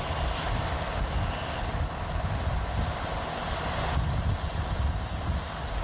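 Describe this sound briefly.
Heavy diesel engines of earthmoving machines running, including a Volvo BM A25B articulated dump truck driving past loaded with earth. A steady engine drone over a strong, uneven rumble.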